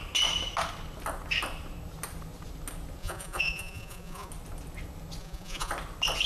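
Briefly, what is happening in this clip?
Table tennis ball clicking off the table and the players' bats in short exchanges of a few hits each, many hits ringing with a short high ping.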